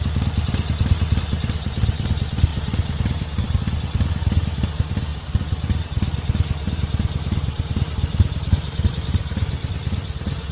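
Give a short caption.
A motorcycle engine running, its pitch falling as the bike goes past.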